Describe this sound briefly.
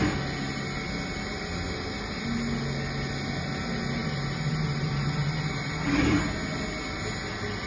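Dugard Eagle 850 vertical machining center running a program.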